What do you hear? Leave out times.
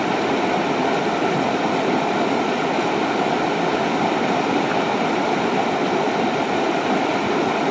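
Shallow river rapids running over and between boulders: a steady, even rush of water.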